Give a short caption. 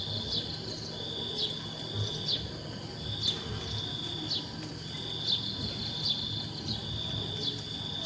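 A steady high-pitched trill like an insect's, broken by brief gaps.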